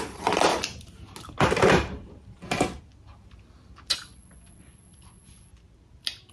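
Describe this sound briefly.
Clear plastic pill box being handled.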